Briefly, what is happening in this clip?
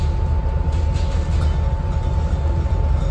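Scania N250UD double-decker bus under way, heard from inside on the upper deck: its five-cylinder diesel engine and road noise make a steady low rumble.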